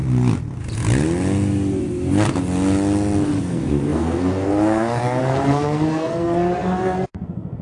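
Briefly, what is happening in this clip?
Twin-engine Mini Cooper race car revved repeatedly while standing still, the engine pitch rising and falling with each blip.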